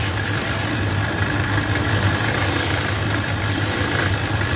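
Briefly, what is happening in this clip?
Shoe repairer's finishing machine running steadily with a low motor hum while a leather sole is sanded on its sanding wheel, the rasping hiss coming and going as the sole is pressed on and lifted off.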